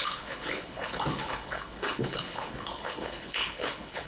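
Close-miked eating of wheat fufu and ogbono soup: irregular wet mouth smacks and chewing sounds, a few short sharp ones standing out.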